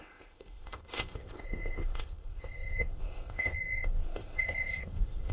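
Car interior warning chime: a steady high beep, each about half a second long, repeating once a second from about one and a half seconds in, over the low hum of the car's running engine. There are a couple of sharp thumps early on, the loudest about a second in.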